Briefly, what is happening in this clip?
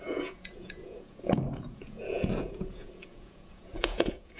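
Close-mic slurping and gulping of a blue drink sucked through the spout of a bird-shaped glass: many short, sharp wet mouth sounds and swallows, with surges of slurping.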